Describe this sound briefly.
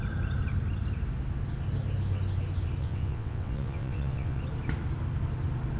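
Birds chirping in clusters of short, quick high chips over a steady low rumble.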